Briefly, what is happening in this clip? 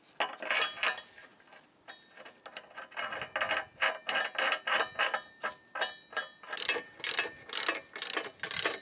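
Metalworking sounds.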